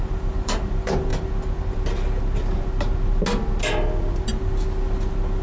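A handful of sharp metallic clicks and taps, the two near the middle ringing briefly, over a steady electrical hum.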